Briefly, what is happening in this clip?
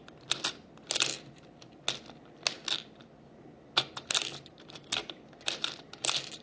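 Plastic knob of a heart-shaped toy candy machine being turned over and over, with ramune candy pellets dropping into its outlet.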